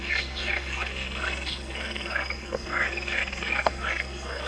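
A chorus of frogs croaking: many short calls overlapping, several a second, over a low steady hum. There is one sharp click near the end.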